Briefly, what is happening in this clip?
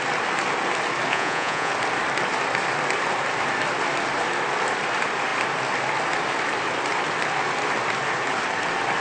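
Sustained applause from a large assembly of parliamentarians, many hands clapping together at a steady level.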